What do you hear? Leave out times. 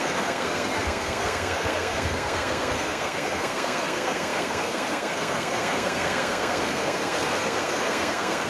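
Heavy rain falling steadily on garden trees and foliage, an even, dense hiss, with a low rumble coming and going now and then.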